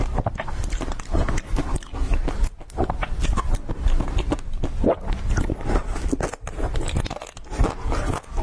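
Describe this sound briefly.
Close-miked biting and crunching of frozen basil-seed ice balls: dense, irregular crackling crunches, with a few short pauses between bites.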